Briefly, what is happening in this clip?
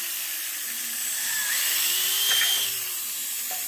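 Corded electric drill boring holes through plastic junction boxes: four short runs that spin up and wind down.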